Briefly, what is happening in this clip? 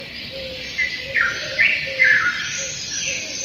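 Early-morning chorus of songbirds.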